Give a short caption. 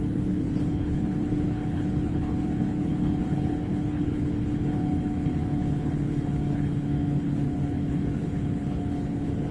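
Boeing 787-8's Rolls-Royce Trent 1000 engines heard from inside the cabin during climb-out after takeoff: a loud, steady drone with a steady hum over a low rumble.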